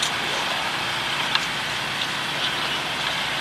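Steady outdoor background noise, an even rumble and hiss, with a few faint clicks scattered through it.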